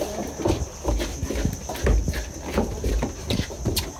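Irregular knocks and thumps on a boat's deck, several a second, with low rumbling swells underneath.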